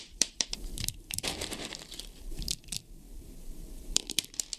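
Hard charcoal firework stars handled by a gloved hand and dropped into cardboard starmine tubes: a string of sharp clicks and small rattles, bunched near the start and again near the end, with rustling and crinkling in between.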